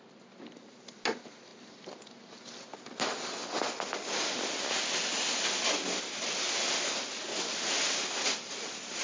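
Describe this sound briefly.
A sponge scrubbing a newborn's wet hair: a few isolated clicks.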